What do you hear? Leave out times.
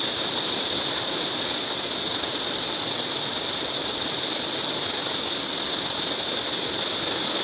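Steady rushing water of a river and waterfall, an even hiss that does not change.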